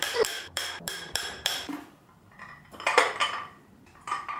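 A quick run of sharp metallic taps and clinks with a bright ring, about four a second for the first two seconds, then a few scattered quieter clinks: tools and parts striking the 2JZ-GTE's iron block during piston and connecting-rod removal.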